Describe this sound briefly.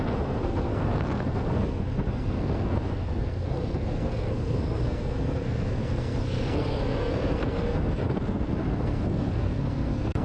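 Kawasaki Ninja 500R's parallel-twin engine running on the road, its pitch rising and falling as it revs through the gears, under heavy wind noise on the microphone.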